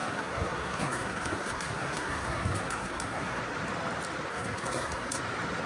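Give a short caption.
Carry bag and its stapled paper receipt rustling and crackling as hands handle them, in scattered sharp crinkles over a steady background hiss.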